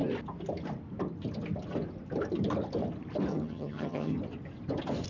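Small waves lapping and slapping irregularly against the side of a small aluminum boat, with some wind noise.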